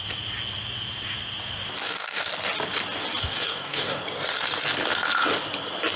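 Crunching bites into crispy battered fried chicken: repeated crunches from about one and a half seconds in, as two people eat. A faint steady hiss comes before them.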